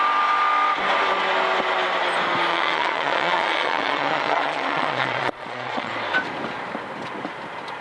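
Citroën Saxo A6 rally car's engine heard from inside the cabin. It is held at high revs at first, then its pitch falls away over the next few seconds as the car slows after crossing the stage finish. The level drops suddenly about five seconds in, and the engine runs lower and rougher until the sound fades out at the very end.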